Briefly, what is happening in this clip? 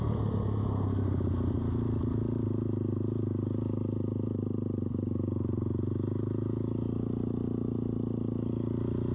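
An ATV engine running steadily at a near-constant speed.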